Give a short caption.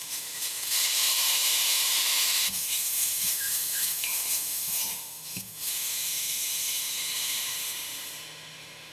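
Beef brisket and radish sizzling in a hot black pot while being stirred with a wooden spoon.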